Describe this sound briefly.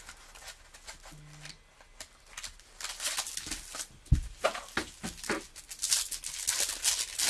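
Bowman baseball card packs being torn open by hand, the wrappers ripping and crinkling, with cards sliding and rustling between fingers.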